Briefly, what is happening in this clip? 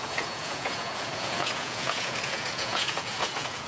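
Narrow-gauge passenger coaches rolling past: steel wheels clattering and clicking over the rail joints in a steady rumble.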